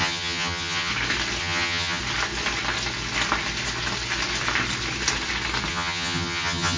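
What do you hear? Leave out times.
Onions, peppers and greens sizzling in hot olive oil in a skillet.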